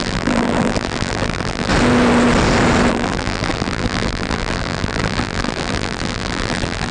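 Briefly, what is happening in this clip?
Onboard a PZ Radian electric sailplane climbing under power: loud, steady rush of wind and airflow buffeting the camera's microphone.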